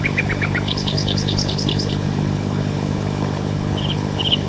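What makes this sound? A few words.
nightingale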